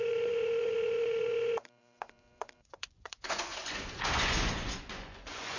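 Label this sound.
dial tone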